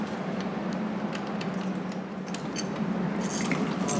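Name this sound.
spanner and nut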